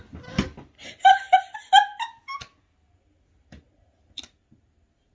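A woman giggling in four or five short, high-pitched bursts after some rustling, then near silence with a few faint clicks.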